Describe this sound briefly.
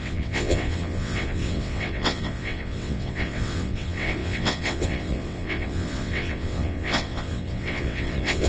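Large horizontal stationary gas engine running slowly: irregular sharp mechanical clicks and clanks from its moving parts over a low rumble.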